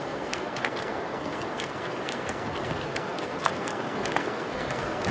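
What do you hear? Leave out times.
Strong windstorm wind rushing steadily.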